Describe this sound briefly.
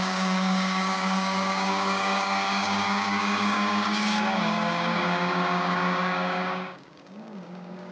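1300 cc four-cylinder touring race cars at high, steady revs on a wet track.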